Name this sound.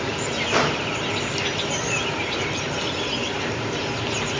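birds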